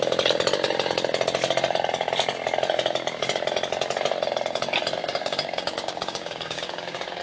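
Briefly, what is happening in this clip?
Chainsaw bucking a sengon laut log, its engine note rising and falling as the chain bites.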